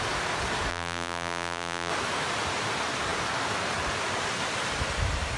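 Whitewater of a mountain river rushing steadily over rocky rapids below a bridge.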